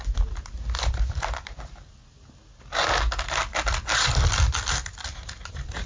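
Foil-wrapped Yu-Gi-Oh! booster packs crinkling and scraping against the cardboard display box as they are pulled out by hand. The rustling comes in irregular bursts, dies down about one and a half seconds in, then returns louder for a couple of seconds.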